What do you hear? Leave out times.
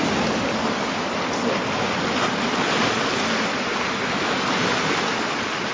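Turbulent river water rushing and churning steadily as a tidal surge drives it upstream against the river's normal flow.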